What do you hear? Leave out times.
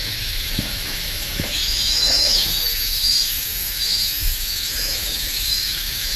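A steady, high-pitched chorus of insects that swells and eases a little, with a few faint taps.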